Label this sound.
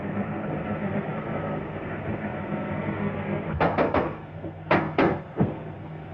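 car engine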